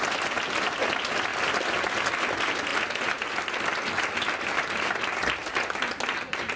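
Small audience applauding, clapping hands steadily and dying away near the end.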